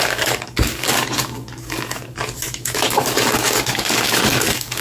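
Small zip-lock plastic bags of beads crinkling and rustling as they are handled, in irregular bursts that grow busier about halfway through, with one light knock about half a second in.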